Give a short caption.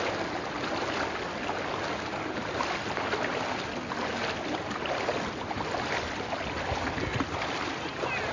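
Floodwater rushing and sloshing through a flooded street.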